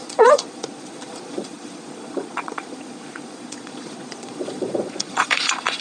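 A cat's short meow about half a second in, then faint scattered taps and a cluster of sharp clicks near the end.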